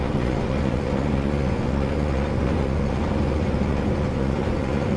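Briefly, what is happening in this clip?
Atlas metal lathe running steadily with a copper workpiece spinning in the chuck, its motor and drive making a loud, even hum.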